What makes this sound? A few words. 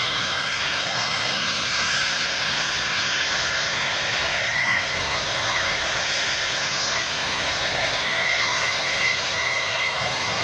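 jet engine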